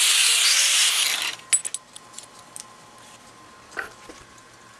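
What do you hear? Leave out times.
Angle grinder cutting through mild steel pipe clamped in a vise.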